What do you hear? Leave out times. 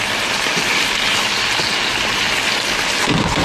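Fish and vegetables in marinade sizzling and simmering in a nonstick frying pan as the sauce reduces.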